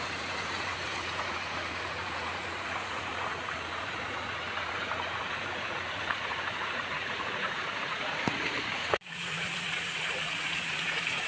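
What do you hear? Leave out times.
Water pouring steadily from an artificial rock waterfall and splashing into a pool, with a low steady hum beneath.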